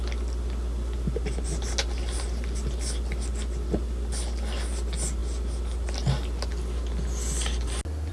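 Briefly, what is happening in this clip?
Boston Terrier dam licking and cleaning her newborn puppy: irregular soft wet clicks and smacks over a steady low hum.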